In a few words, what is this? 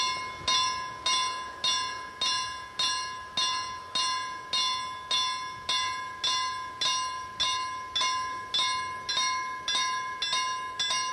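crossing bell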